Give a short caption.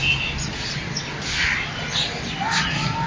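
Several birds chirping and calling in short, scattered calls over a low, steady background rumble.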